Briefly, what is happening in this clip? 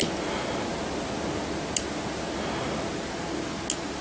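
About five sharp, widely spaced clicks from a pin-tumbler UNION round cylinder lock being picked under tension with a hook pick.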